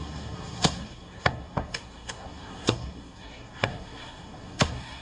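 Butcher's cleaver chopping goat meat on a wooden chopping block: about nine sharp knocks at uneven intervals.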